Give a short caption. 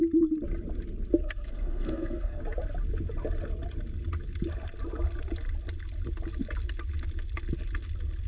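Underwater sound through a submerged camera: a steady, muffled low rumble of moving seawater.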